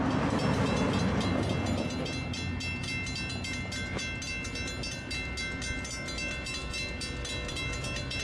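A bell ringing steadily, about two strikes a second, starting about half a second in, as an Amtrak passenger train approaches with a low rumble beneath.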